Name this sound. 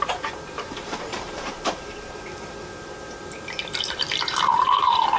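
pouring water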